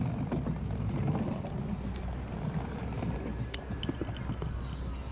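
Small plastic skateboard wheels of a penny board rolling over wooden boardwalk planks: a steady low rumble broken by irregular clicks as the wheels cross the plank joints.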